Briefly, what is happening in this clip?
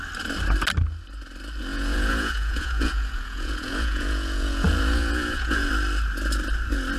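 Dirt bike engine revving up and down as it rides a rough trail, its pitch rising and falling with the throttle. Wind rumbles on the microphone throughout, with scrapes and a few sharp knocks from the bike over the ground.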